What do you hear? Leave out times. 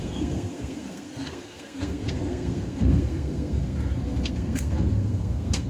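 Vintage tram running on its track: a steady low rumble broken by several sharp knocks.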